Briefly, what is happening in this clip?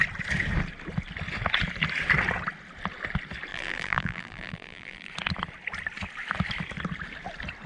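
Muffled underwater gurgling and bubbling of water picked up by a camera in a waterproof housing as it moves along the wreck.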